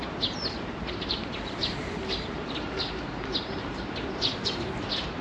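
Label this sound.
bird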